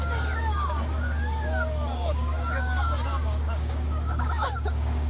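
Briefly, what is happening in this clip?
Several people shouting and exclaiming over one another, their voices rising and falling, over a loud, steady low rumble.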